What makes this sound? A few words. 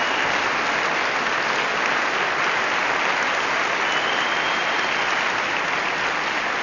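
audience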